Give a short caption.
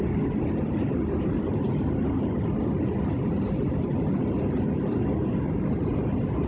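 Steady low rumble of a jet airliner's engines and rushing air, heard from inside the passenger cabin while the plane climbs out after takeoff.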